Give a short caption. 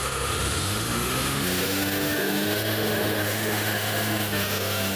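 Diesel farm tractor engines hauling sugarcane-loaded trailers.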